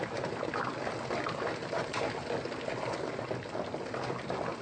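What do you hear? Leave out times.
A spoon stirring thick melted soap in a metal pot, with small scattered clicks of the spoon, over the water bath bubbling steadily beneath the pot.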